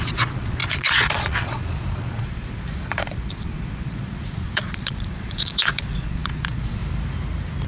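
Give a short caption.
Velcro on plastic toy fruits and vegetables ripping apart as they are cut with a toy knife: a scatter of short tearing rips at irregular intervals, with light handling of the plastic pieces in between.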